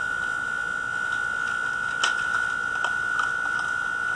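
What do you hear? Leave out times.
Raccoon feeding from a shallow dish: small irregular crunches and clicks of chewing.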